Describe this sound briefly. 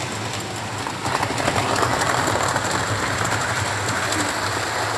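Model trains running on the layout's track, a Class 67 locomotive with its coaches among them.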